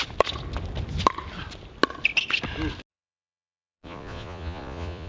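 Pickleball rally: sharp pops of paddles hitting the plastic ball, with smaller ticks of the ball bouncing and shoes on the hard court over a low wind rumble. The sound cuts out completely for about a second midway.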